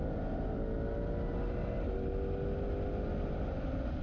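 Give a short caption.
2020 Shelby GT500's supercharged 5.2-litre V8 at wide-open throttle, heard from inside the cabin.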